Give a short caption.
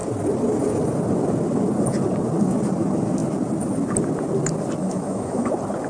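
Steady low underwater rumble.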